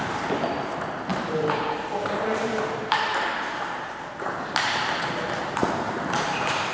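Table tennis rally: the ball clicking sharply off bats and the table in an irregular string of hits, each with a short echo in a large sports hall.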